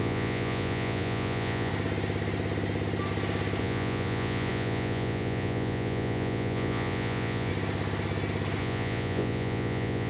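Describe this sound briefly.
Large log bandsaw running steadily with a constant machine drone while sawing logs into square beams.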